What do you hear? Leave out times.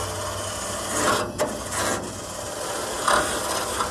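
Handheld power tool stripping paint from a rusty steel car fender: the motor hums steadily while the tool grinds and scrapes against the metal.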